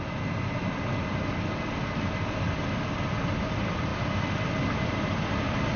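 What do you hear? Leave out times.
Case IH 9250 combine harvester running steadily at harvest, its diesel engine rumbling under a steady high-pitched whine from the machinery.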